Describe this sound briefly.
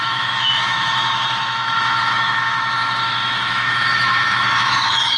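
HO scale model diesel locomotive's onboard sound decoder playing a running diesel engine through a small speaker, as a steady engine sound.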